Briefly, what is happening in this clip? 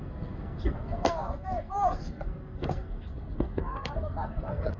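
Players' voices calling out across a baseball field in short shouts, with several sharp clicks and knocks scattered through and a steady low rumble underneath.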